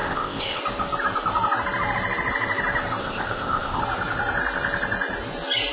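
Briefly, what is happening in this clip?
Insects buzzing and trilling steadily in a dense chorus.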